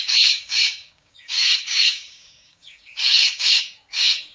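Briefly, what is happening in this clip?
Racket-tailed treepie calling.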